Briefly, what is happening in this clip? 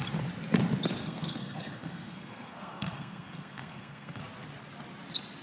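Basketball bouncing on a wooden sports-hall floor during play: sharp bounces at irregular intervals, with voices calling across the large, echoing hall.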